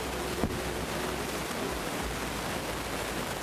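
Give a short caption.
Steady, even wash of outdoor noise.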